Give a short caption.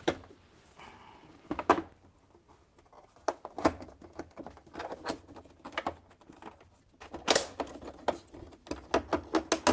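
Plastic housing panels of a Husqvarna Viking Designer SE sewing machine being pulled and pried loose by hand: irregular clicks, snaps and scrapes of plastic.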